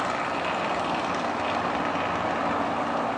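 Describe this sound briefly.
Commercial jet airliner landing.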